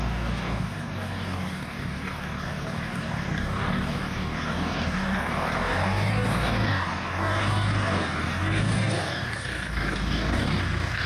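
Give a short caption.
Four-wheel-drive engine running at low speed under load, revving up in repeated swells as the vehicle crawls over an obstacle.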